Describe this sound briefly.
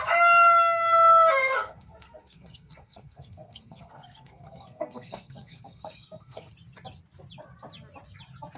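Chickens clucking on and off.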